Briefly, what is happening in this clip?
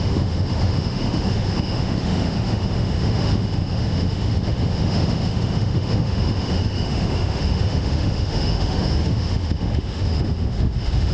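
Off-road buggy engine running hard while the buggy is driven across rough field ground, with a constant low rumble.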